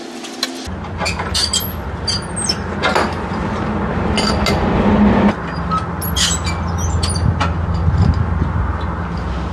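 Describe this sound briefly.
Manual building work: gritty scraping and shovelling of sandy soil and gravel in a plastic mixing tub, in several stretches, with scattered sharp clinks and knocks of steel tools and rebar.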